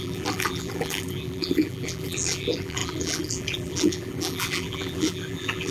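Scattered light clicks and clinks of kitchen utensils and dishes being handled, irregular and unevenly spaced, with the sharpest knock about two seconds in. A steady low hum runs underneath.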